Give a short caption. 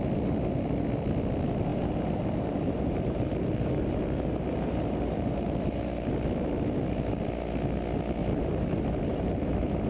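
Paramotor engine and propeller running at a steady cruising throttle, heard up close from the flying craft, with a constant drone and no change in pitch.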